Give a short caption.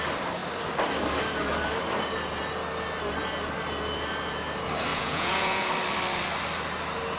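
Komatsu hydraulic excavator's diesel engine running and changing pitch under load as it tears into a wood-frame house, with repeated bursts of cracking, splintering timber and falling debris.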